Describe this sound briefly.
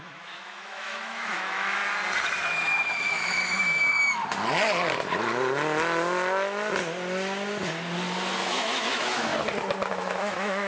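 Rally cars racing past on a tarmac stage, their engines revving high and dropping through quick gear changes as they brake and accelerate.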